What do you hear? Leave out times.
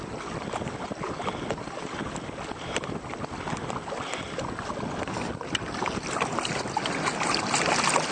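Water rushing and splashing along the hull of a pedal-powered recumbent boat moving at speed, mixed with wind buffeting the microphone.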